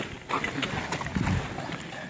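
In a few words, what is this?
voice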